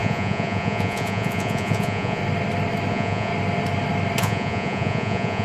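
Steady hum of running lab equipment and cooling fans with one held mid-pitched tone, and a few faint clicks, one about four seconds in.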